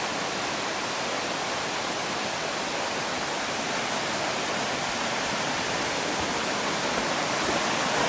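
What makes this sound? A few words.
stream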